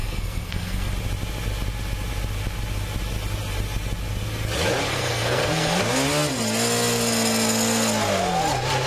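Rally car engine heard from inside the cabin, running steadily at low revs, then revving up about four and a half seconds in as the car launches and accelerates, the pitch dropping twice at gear changes and climbing again.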